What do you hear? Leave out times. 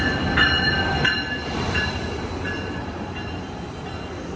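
Amtrak Pacific Surfliner passenger train of bilevel cars rolling in along the station platform, rumbling.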